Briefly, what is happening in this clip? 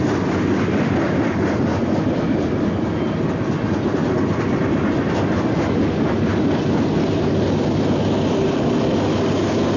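Loaded freight hopper cars rolling past close by: a steady heavy rumble of steel wheels on rail with a continuous clickety-clack of wheels over rail joints.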